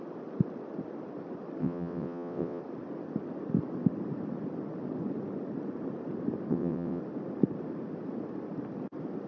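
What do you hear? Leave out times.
Steady rain during a thunderstorm.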